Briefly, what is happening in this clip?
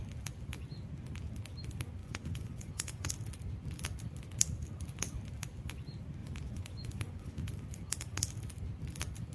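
Wood campfire crackling: burning logs giving off frequent irregular sharp pops and snaps over a low steady background.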